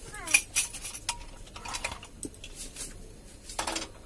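Metal cooking pots and utensils clinking and knocking as they are handled on a gas stove: a string of short, sharp clinks and taps, with a little ringing after some of them.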